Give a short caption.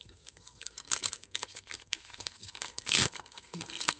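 Pokémon booster pack wrappers being torn open and crinkled.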